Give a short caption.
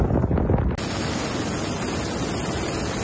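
Steady rushing noise of a helicopter in flight, heard from its open cabin door with wind blowing across the microphone.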